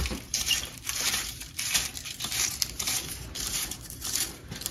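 Irregular crinkling and rustling handling noises from food preparation, a run of short scrapes about two or three a second.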